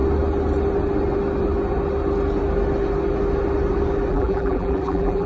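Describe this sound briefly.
Steady background hum with one constant tone over a faint even hiss.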